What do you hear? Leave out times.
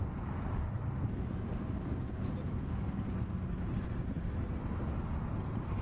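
Turbocharged Citroën DS5 driving on the road, its engine and tyre noise heard as a steady rumble from inside the cabin. The car is on a road test after its turbo wastegate was welded to cure a rattle.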